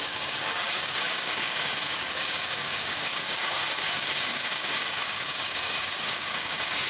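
Beef steaks sizzling as they sear in a little vegetable oil in a hot pan: a steady, even hiss. One short click near the end.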